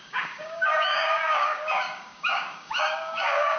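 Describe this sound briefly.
Rabbit-hunting beagles baying on a running rabbit's track.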